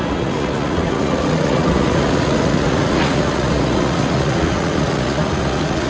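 Engines of several rental go-karts running as the karts lap the track, a steady mixed engine drone that gets a little louder in the middle as karts pass.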